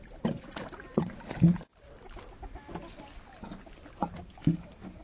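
Chickens clucking among scattered knocks, the loudest a sharp thump a little under one and a half seconds in.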